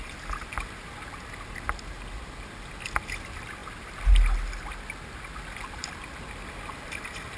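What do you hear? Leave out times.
River water rippling and lapping at the bow of a paddled boat moving along a fast current, with scattered light clicks and taps and a few dull low thumps.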